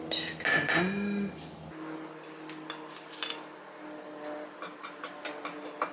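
Kitchen tongs clanking against a stainless steel mixing bowl and skillet while Brussels sprouts are lifted into the pan. There are two sharp clanks about half a second in, the first with a short metallic ring, then light clicks and taps.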